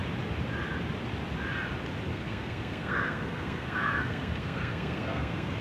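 A crow cawing: four short, harsh caws in two pairs, each pair about a second apart, over a steady low background noise.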